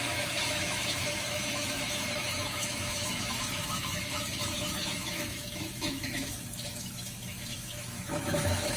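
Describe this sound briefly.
Kohler Wellcomme toilet flushed by a manual flushometer valve. There is a loud burst as the valve opens.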